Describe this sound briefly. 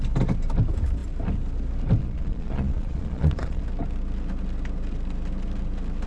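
Heavy rain drumming on a car's roof and windshield, heard from inside the cabin: many sharp drops over a low steady rumble.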